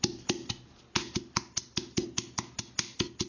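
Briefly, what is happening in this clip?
Bird's eye chilies being pounded with a pestle in a stone mortar.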